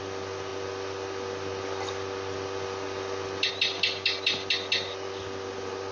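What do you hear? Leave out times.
Lizard chirping.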